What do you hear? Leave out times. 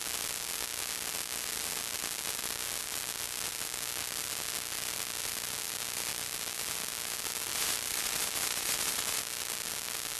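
Steady hiss with a constant hum tone underneath: the empty audio track of a silent 8mm home movie transferred to DVD.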